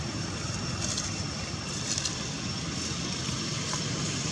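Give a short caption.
Steady low drone of a running vehicle engine under a constant hiss.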